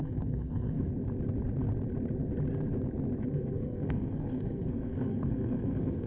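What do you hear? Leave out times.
Steady low rumble of road and wind noise on a handlebar-mounted camera on a moving bicycle, with a few sharp rattles.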